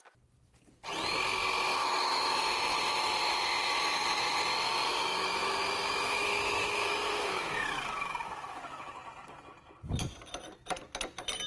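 Electric motor of a hydraulic pump driving a guided-bend tester, running steadily for about six seconds as it bends a welded pipe test strap, then falling in pitch and winding down as it is switched off. A few sharp metal clinks follow near the end as the bent strap is handled.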